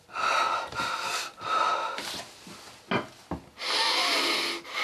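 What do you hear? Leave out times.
A man's heavy, ragged breathing: a run of long, harsh breaths and short gasps.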